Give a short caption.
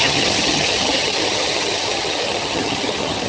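OO gauge model passenger trains running on the layout track: a steady rushing rumble of wheels and motors.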